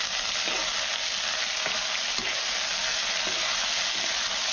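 Diced potatoes and onion frying in sunflower oil in a frying pan, a steady sizzle, with a metal ladle stirring and scraping through them now and then.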